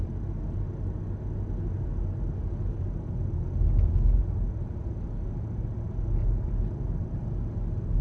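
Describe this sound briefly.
Car driving at town speed, heard from inside the cabin: a steady low rumble of engine and tyres, with a few faint clicks.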